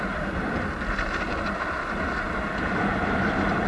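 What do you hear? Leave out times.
Sur-Ron Light Bee X electric dirt bike riding on a rough dirt road: a steady electric motor and drivetrain whine over road noise, with wind on the microphone.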